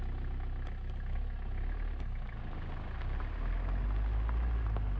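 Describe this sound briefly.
Car driving along an unpaved dirt road: steady engine and tyre rumble.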